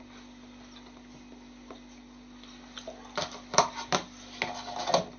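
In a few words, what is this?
dishes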